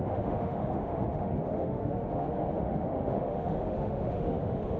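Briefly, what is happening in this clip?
Moving train running steadily, heard as a continuous low rumble without change or break.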